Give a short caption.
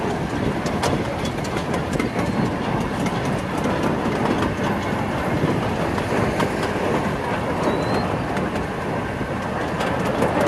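Miniature passenger train rolling along its track, heard from a rear car: a steady rumble of wheels on rail with a low hum.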